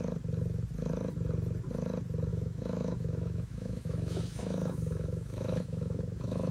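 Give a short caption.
Domestic cat purring while being stroked.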